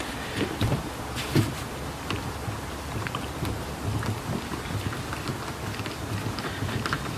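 Hand screwdriver driving a pointed self-tapping screw into the plastic of a compost digester cone, faint irregular clicks and scrapes as the screw cuts its own way into the plastic.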